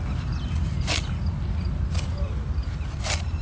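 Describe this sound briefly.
A hand sickle slicing through green fodder stalks: about seven sharp, short cuts at irregular intervals.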